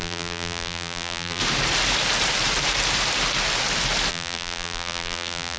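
Steady rain falling on a wet street.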